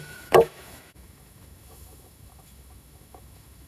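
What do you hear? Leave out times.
Hammer nailing 2x6 boards together at the corners of a wooden raised garden bed frame: short runs of sharp strikes with pauses between.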